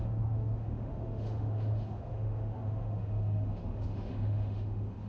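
A steady low machine hum, like a shop fan or heater, with a few faint light taps and clicks on top.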